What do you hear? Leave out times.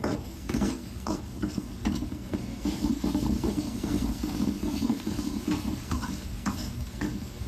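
Udon noodles sizzling in a hot wok while a steel ladle stirs and tosses them, the ladle scraping and clinking against the pan again and again.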